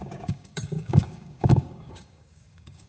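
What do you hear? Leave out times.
Large kitchen knife chopping watermelon on a cutting board: a run of irregular knocks.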